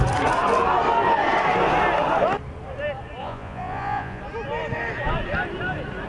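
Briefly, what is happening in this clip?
Indistinct shouts and calls of players and spectators at a football pitch.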